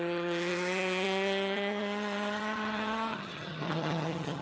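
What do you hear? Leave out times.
Renault Alpine race car engine at full throttle, climbing through the gears: long rising pulls broken by upshifts, each a sudden drop in pitch.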